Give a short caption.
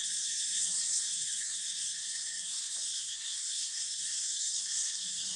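Steady, high-pitched buzzing drone of a chorus of insects, unbroken throughout.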